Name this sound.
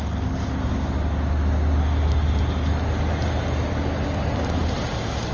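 rumble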